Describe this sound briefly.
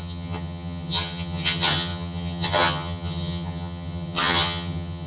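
Packing tape pulled off a handheld tape gun onto a cardboard box.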